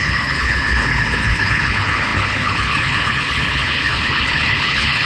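Model train running on the layout's track: a steady whir from the locomotive and its cars rolling on the rails, over a low hum.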